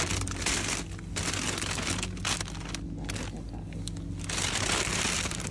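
Paper bakery bag with a plastic window crinkling and rustling in irregular bursts as it is handled close to the microphone and filled with pastries.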